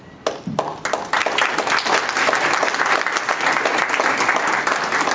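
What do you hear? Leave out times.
Audience applauding.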